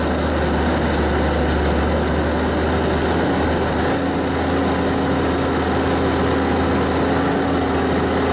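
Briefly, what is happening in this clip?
New Holland TM 175 tractor's six-cylinder diesel engine running steadily, heard from inside the cab.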